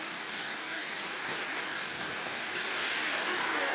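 Steady rushing background noise across a futsal pitch, with a few short knocks of a futsal ball being kicked on artificial turf, the clearest about one and a half seconds in.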